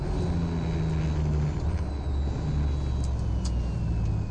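Truck's engine and tyre noise heard from inside its cab: a loud, steady low drone with a faint high whine slowly falling in pitch, and two sharp ticks a little past the middle.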